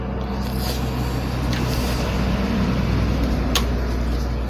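Light handling of a plastic dish antenna, with a couple of faint clicks from the parts, over a steady low hum.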